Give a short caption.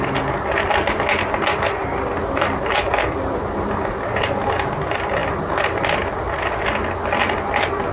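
Plastic layers of a stickerless 3x3 speed cube clicking as they are turned by hand, in quick runs of several turns with short pauses between them.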